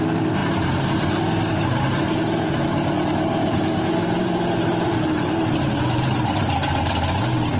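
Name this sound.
truck engine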